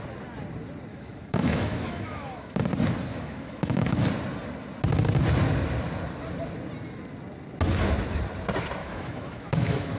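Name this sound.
fireworks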